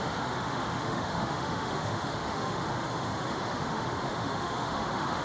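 A steady, even rushing noise with no distinct events.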